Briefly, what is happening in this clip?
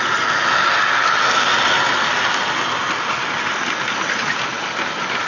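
Model railway trains running on the layout's track.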